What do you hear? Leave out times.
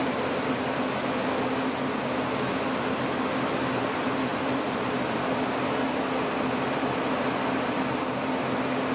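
Stationary locomotive running.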